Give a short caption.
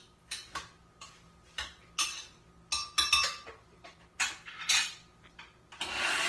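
A run of short clicks and knocks.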